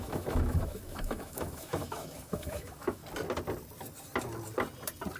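Wide kitchen knife scraping and tapping on a plastic cutting board as a fish is filleted and skinned: irregular short clicks and scrapes, with a low thump about half a second in.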